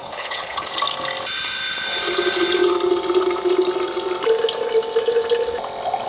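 Electric water dispenser pump on a large water jug running with a steady hum while water pours into a plastic bottle. The pitch of the pouring rises as the bottle fills, and the pump cuts off suddenly near the end.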